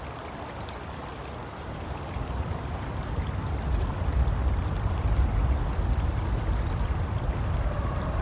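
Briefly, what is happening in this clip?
Outdoor ambience.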